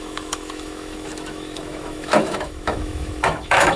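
Handling noise from unhooking a largemouth bass in a small aluminium boat: a few short knocks and rustles, the loudest near the end, over a steady low hum.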